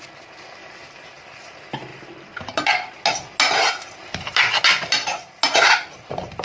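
Metal spoon stirring cooked rice in a metal saucepan, scraping and clinking against the pan in quick irregular strokes that start about two seconds in.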